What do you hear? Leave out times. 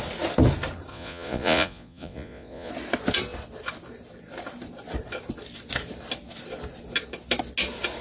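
Ratchet wrench clicking in short irregular runs while a 14 mm engine-oil drain plug on a 2023 Kawasaki Mule 4010 is loosened.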